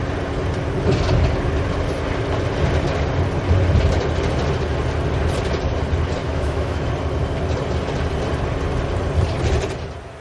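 Steady travel noise heard from inside a moving road vehicle: a low rumble and hiss with a constant hum. It drops away sharply near the end.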